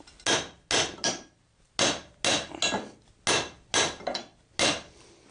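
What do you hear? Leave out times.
Blacksmith's hand hammer striking a hot steel Pulaski axe head on the anvil: sharp metallic blows at an uneven pace.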